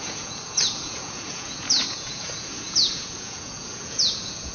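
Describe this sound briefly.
Steady, high-pitched chorus of insects in the forest.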